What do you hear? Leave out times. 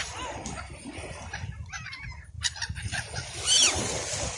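A flock of gulls calling overhead, many short squealing calls overlapping, with several short loud rushes of noise and a steady low rumble underneath.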